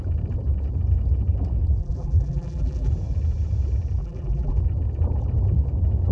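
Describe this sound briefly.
Underwater reef ambience: a steady low rumble.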